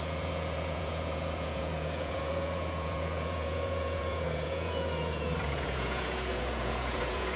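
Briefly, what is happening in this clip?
Bobcat T740 compact track loader's four-cylinder turbocharged D34 diesel engine running steadily as the machine drives and raises its bucket, a low drone with a thin whine over it.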